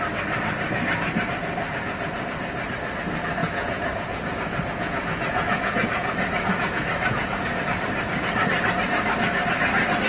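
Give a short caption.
Diesel-hauled passenger train running, heard from on board as a steady rumble of the moving coach.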